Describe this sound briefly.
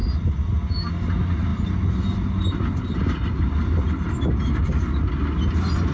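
Bulldozer's heavy diesel engine running steadily under load, with its pitch and level dipping and rising again a couple of times.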